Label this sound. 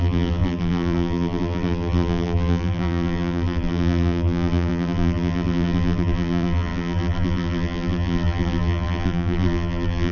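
motorcycle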